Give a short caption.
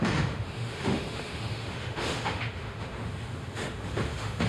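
Footsteps and a door: a string of separate knocks and thuds.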